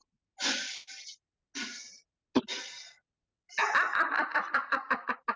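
A woman blowing out hard puffs of breath as if blowing up a balloon, then a sharp click, then quick pulsing bursts of loud open-mouthed laughter as a deliberate laughter-yoga exercise.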